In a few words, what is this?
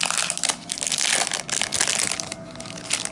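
foil wrapper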